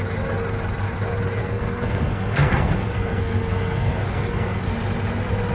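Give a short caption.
Diesel engines of a Hitachi hydraulic excavator and an idling dump truck running steadily, with three heavy knocks.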